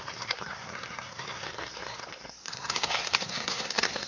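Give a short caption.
Hot water and boiled taro stalks poured from a pan into a bamboo basket strainer: two spells of pouring and splashing.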